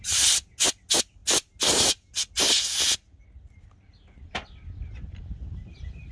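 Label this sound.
aerosol spray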